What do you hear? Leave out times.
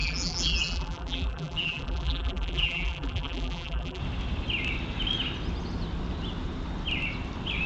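Songbirds chirping repeatedly in short two- and three-note calls.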